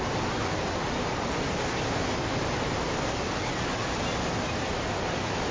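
Steady roar of water thundering down the Horseshoe Falls at Niagara and churning in the river at their base.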